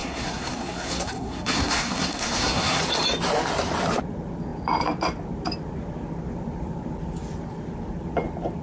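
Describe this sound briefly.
Paper and tissue paper rustling and crinkling as a boxed porcelain candle holder is taken out of its gift bag and unwrapped.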